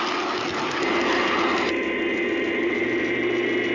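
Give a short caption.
G-scale model freight cars rolling close by on garden railway track, their metal wheels making a steady rushing clatter over a continuous engine hum from the Aristocraft GP-40 diesels' QSI sound decoders.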